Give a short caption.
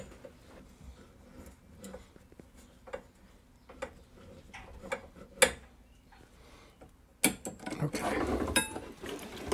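Tubing cutter turned around a copper water-supply pipe, giving sparse light clicks.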